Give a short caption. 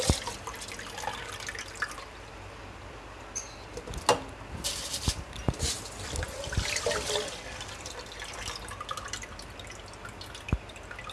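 Spiced water boiling in an aluminium pot, with wet splashes and drips as handfuls of soaked rice are dropped in and water runs off the wet rice, and a few sharp clicks scattered through.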